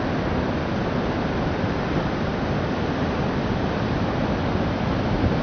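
Steady, even rushing of the Vøringfossen waterfall's falling water.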